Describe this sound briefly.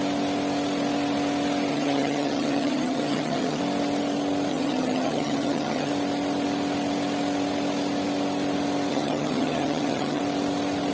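Pressure washer running steadily: its motor and pump hum at a constant pitch under the hiss of the water jet spraying onto a soaked rug.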